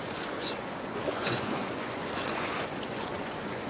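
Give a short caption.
Steady wash of sea water.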